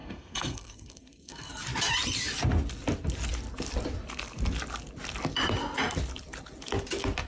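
A metal spoon stirring a thick batter of grated pumpkin and vegetables in a plastic mixing bowl, with irregular scrapes, clinks and knocks of the spoon against the bowl.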